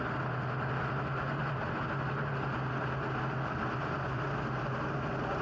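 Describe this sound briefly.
Triple Yamaha outboard motors of a 600 hp speedboat running steadily at speed: a loud, unbroken engine drone with a strong low hum, mixed with the rush of the wake.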